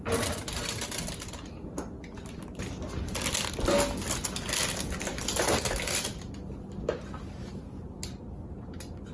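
Metal baking sheet scraping and rattling as it is slid out along an oven rack, with a couple of sharp knocks as it is handled and set down, and a single click a little later.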